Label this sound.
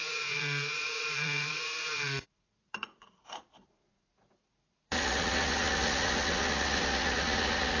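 lathe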